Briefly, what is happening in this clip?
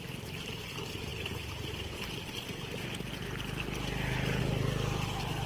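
Small motorbikes passing on a dirt road, over a steady high hiss in the background.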